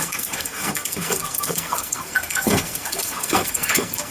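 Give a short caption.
Chickens clucking, with scattered knocks and clatter.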